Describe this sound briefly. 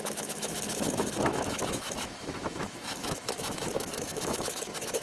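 Stihl 2-in-1 file guide rasping across the cutters of a chainsaw chain in repeated hand strokes, its round and flat files sharpening the teeth and rakers together. The longer teeth on one side are being filed down to match the other side so the chain cuts straight again.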